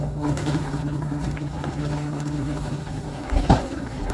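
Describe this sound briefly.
Curry noodle broth simmering in a stainless steel saucepan, bubbling steadily over a low hum.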